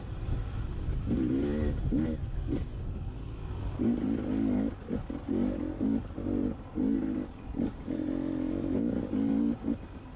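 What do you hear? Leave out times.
Dirt bike engine revving in repeated short throttle bursts.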